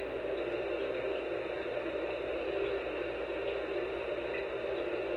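Steady background hiss and faint hum of a quiet room, with no distinct events: room tone during a pause.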